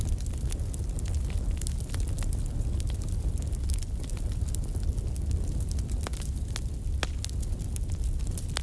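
Steady low rumble with scattered sharp clicks and crackles, and no voices.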